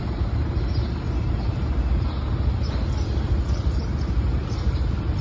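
Triumph Speed Twin 900's parallel-twin engine idling steadily, a low, even rumble.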